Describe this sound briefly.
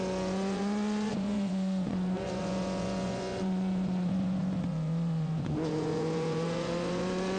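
Yamaha MT-09's inline three-cylinder engine running through an Akrapovic carbon exhaust, heard on board while riding.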